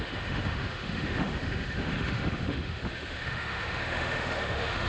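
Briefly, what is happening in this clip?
Homemade tractor's engine running close by, with the machine rattling as it moves.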